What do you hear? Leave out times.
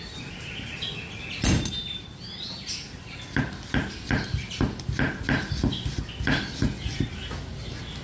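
Cleaver chopping fingerroot (temu kunci) rhizomes on a thick wooden chopping block: a couple of single knocks.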